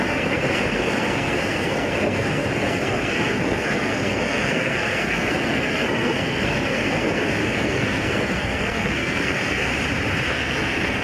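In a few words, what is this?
train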